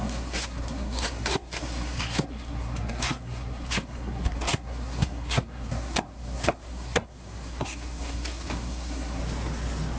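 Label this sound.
cleaver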